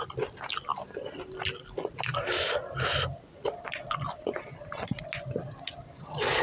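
Close-miked chewing of soft khichdi, a rice-and-lentil dish, with many short wet clicks and smacks of the mouth. Just before the end there is a longer wet noise as a handful of khichdi is scooped and taken into the mouth.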